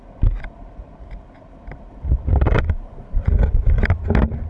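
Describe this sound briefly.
Steady low underwater noise picked up by a submerged action camera.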